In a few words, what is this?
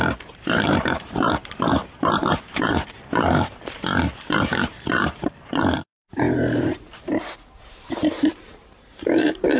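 pig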